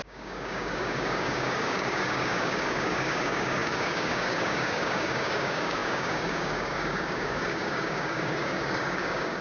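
Heavy rain pouring down in a steady, even hiss that stops abruptly near the end.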